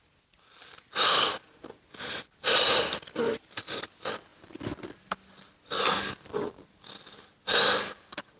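A man breathing out in short, irregular puffs of air, several seconds apart, close to the microphone.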